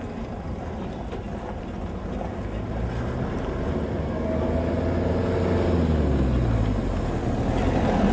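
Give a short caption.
Cars and 4x4s driving past on a road: a steady rumble of engines and tyres.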